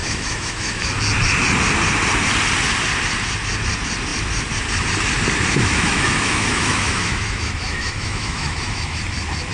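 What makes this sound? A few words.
sea waves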